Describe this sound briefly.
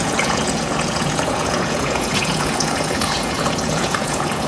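Diesel fuel trickling faintly and steadily from the open sediment bowl housing of a John Deere 720's fuel system into a flexible funnel, as the tank is drained.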